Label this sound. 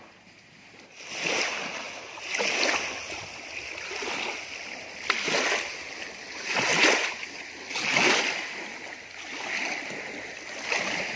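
waves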